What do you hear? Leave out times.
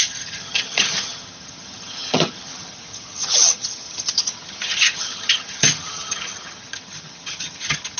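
Scattered plastic clicks, taps and brief rubbing of a car climate-control unit's circuit board and plastic faceplate housing being pressed together and handled during reassembly.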